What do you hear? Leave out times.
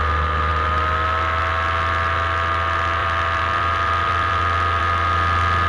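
Paramotor engine and propeller running steadily in flight.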